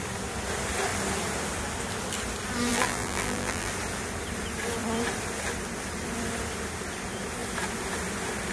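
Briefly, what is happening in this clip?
A mass of honey bees buzzing steadily as the package of bees is shaken out into an open hive.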